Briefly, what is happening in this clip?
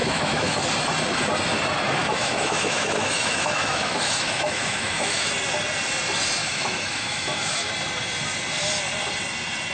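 Ja-class steam locomotive 1275 rolling slowly past, with the clatter of its wheels and running gear and a hiss of steam, fading as it moves away.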